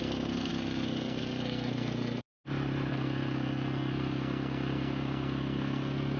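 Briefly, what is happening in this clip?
Quad bike engine running steadily as it is driven across a field, with the engine speed rising and falling a few times.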